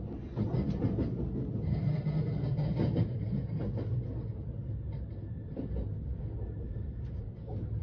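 Cabin noise inside a JR West 289 series electric train running into a station: a steady wheel-and-rail rumble with light clicks. A faint high tone sits over the rumble from about one and a half to four and a half seconds in.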